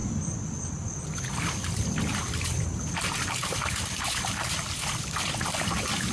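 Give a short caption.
Doberman digging in a shallow mud puddle with its front paws: wet mud and muddy water splashing and sloshing in quick, irregular strokes.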